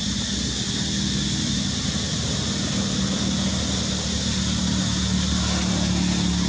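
A steady low engine-like hum, like a motor idling nearby, growing a little louder in the second half, over a steady high-pitched hiss.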